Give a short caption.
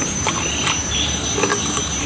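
Crisp crunching and wet chewing of raw green papaya flesh.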